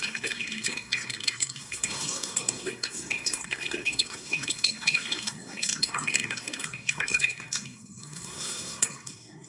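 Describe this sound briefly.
Frozen plastic water bottle squeezed and peeled off its block of ice: dense crinkling and crackling of the plastic and ice, with meltwater dripping and trickling.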